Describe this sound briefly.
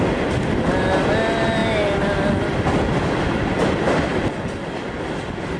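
Steady rumble of a passenger train carriage on the move, heard from inside.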